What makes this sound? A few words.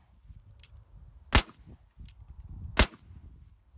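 revolver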